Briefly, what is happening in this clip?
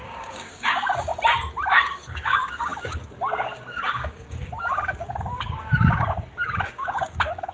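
Domestic turkeys calling: a continuous stream of short, rapid calls from several birds.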